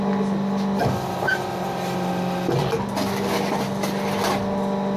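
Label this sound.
brick machine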